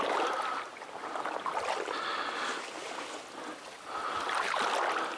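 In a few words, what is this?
water sloshing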